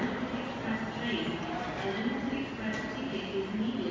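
Kintetsu 22000 series ACE limited express train rolling slowly into the platform, with a voice talking over it.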